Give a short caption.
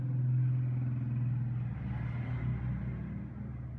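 A motor vehicle passing by.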